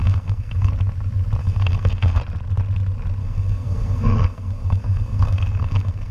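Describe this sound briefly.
Mountain bike rolling fast over a dirt and stone forest track, heard through a camera riding on the bike: a steady low rumble with constant rattling and short knocks from the bumps and stones.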